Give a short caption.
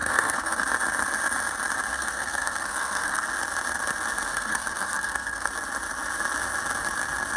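Uptime MIG160 inverter MIG welder running self-shielded flux-core wire.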